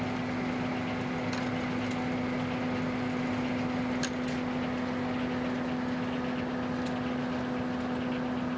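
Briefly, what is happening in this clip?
A 1920s circular sawmill with a 56-inch insert-tooth blade running, giving a steady mechanical hum at a constant pitch.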